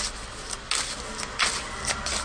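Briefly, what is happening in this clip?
A deck of oracle cards being shuffled by hand.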